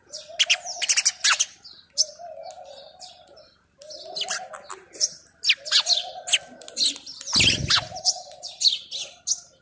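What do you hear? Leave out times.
Several house sparrows chirping constantly in quick, overlapping chirps.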